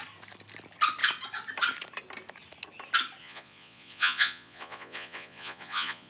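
A dog chewing a raw chicken piece, with irregular crunching bites a few times a second.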